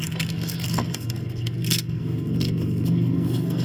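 Steady low hum of an idling car heard inside the cabin. Over it come rustling and a series of short clicks as the nylon straps and plastic buckles of a dog booster seat are pulled and fastened around the centre console, mostly in the first half.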